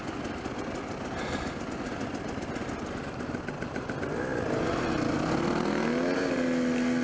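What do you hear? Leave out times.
Dirt bike engine running while riding a rough trail.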